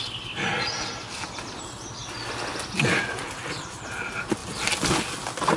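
Rustling and scraping of branches and bark as a man climbs down a tree, with a couple of sharp knocks about halfway through and near the end.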